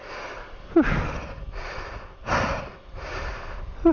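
A person breathing hard after exertion: a run of heavy breaths in and out, about one a second, with a short voiced gasp about a second in.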